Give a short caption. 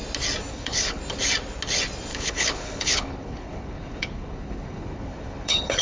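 Hand file rasping across the bevel of a 4142 steel hot-cut chisel clamped in a vise.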